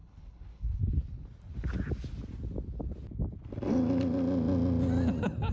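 Two-stroke snowmobile engine revving in uneven surges, then held at a steady high rev for about a second and a half before dropping off shortly before the end. The sled is stuck in deep snow with its clutch side panel hung up on a tree.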